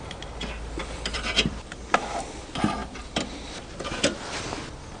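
Metal skewers being slotted into an Onlyfire stainless steel multi-skewer rotisserie rack: a string of irregular light clicks with some scraping of metal on metal.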